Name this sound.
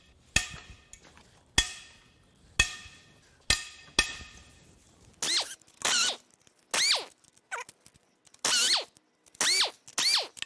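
impact wrench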